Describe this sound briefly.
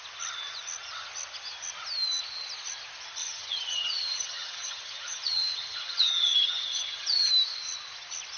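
Forest ambience: a steady, rapidly pulsing high insect trill.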